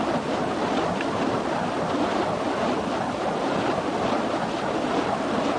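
Burning fire poi heads whooshing through the air as they are spun, a steady rushing noise.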